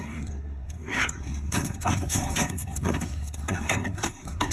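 Scrap metal pieces being shifted and set down in a utility trailer: a run of knocks and clatters, over a vehicle engine idling steadily.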